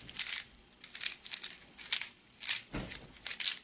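Plastic layers of a MoYu Aolong v2 3x3 speed cube turning rapidly: a quick, irregular run of clicks and clacks as the Ja-perm algorithm is executed, with a heavier knock about three seconds in.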